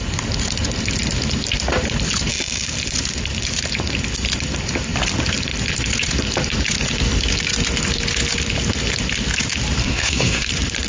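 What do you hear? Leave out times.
A small knife cutting thick green onion pieces by hand, heard as scattered sharp clicks and taps.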